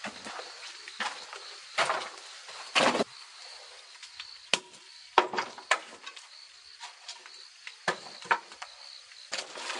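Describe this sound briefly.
Scattered sharp clicks and crackles.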